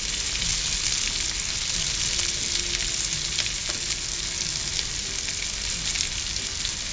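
Sliced onions, garlic, serrano peppers and bacon frying in bacon grease and butter in a frying pan, a steady sizzle with a few small crackles.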